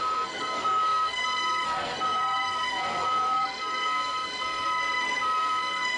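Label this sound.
reversing beeper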